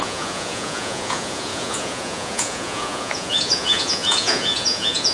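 A bird sings a rapid run of short, clear notes that hop between a few pitches. It starts a little past halfway and lasts about two seconds, over steady outdoor background noise with a couple of sharp clicks earlier on.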